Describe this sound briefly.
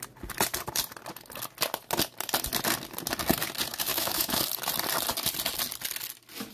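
Plastic shrink-wrap being torn off a cardboard trading-card hanger box and crumpled.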